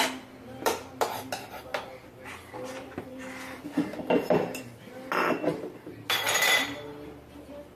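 Metal canning-jar lids and screw bands clinking and clattering against a wooden floor and glass jars as a baby bangs and drops them. There is a series of sharp separate clinks, then two longer rattles a little past the middle.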